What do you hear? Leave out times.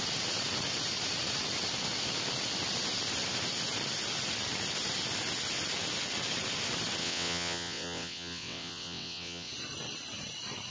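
Aluminium pressure cooker's weight valve blowing steam.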